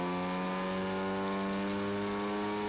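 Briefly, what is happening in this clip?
Ford Focus RS engine with a catless straight-through valvetronic exhaust, pulling under load.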